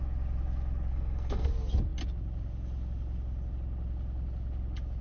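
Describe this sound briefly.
Truck engine idling steadily, heard from inside the cab as a low, even hum.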